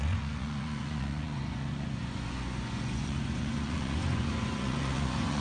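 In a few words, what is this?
small engine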